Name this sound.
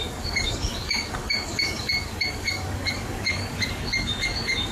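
animal chirp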